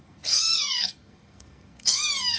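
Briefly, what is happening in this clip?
A newborn kitten mewing.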